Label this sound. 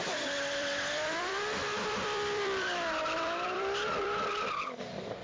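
car engine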